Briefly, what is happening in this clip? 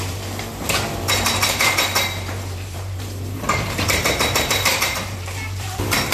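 Hydraulic breaker on a Yanmar mini excavator hammering a brick wall in about four spells of rapid blows, with short pauses between them. The excavator's engine hums steadily underneath.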